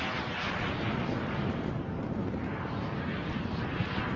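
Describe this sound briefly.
Single turbine engine of a radio-controlled jet flying past at high speed, a steady rushing jet noise.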